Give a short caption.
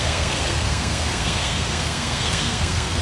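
Outdoor ambience.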